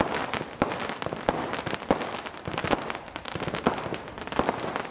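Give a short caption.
A 296-shot 1.3G firework cake firing in rapid, near-continuous succession.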